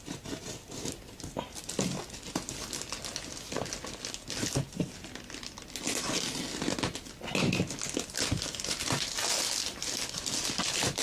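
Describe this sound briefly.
Plastic postal mailer and the plastic wrapping inside it being torn open and crumpled by hand: irregular crinkling and ripping, with a couple of duller knocks along the way.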